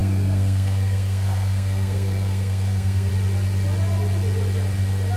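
A loud, steady low machine hum with no change in pitch. Voices talk faintly underneath.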